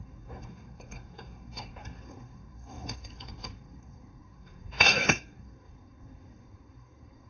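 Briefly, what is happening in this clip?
Small metallic clinks and knocks from a Mauviel copper saucepan on a gas hob.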